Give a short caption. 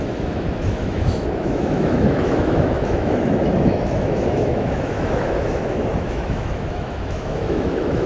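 Ocean surf washing over a rock ledge.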